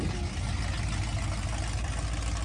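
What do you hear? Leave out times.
Engine and exhaust of a gold mid-1960s Chevrolet coupe driving past, a loud rumble that swells as it passes.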